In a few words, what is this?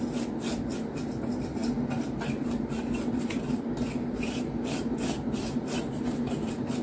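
brush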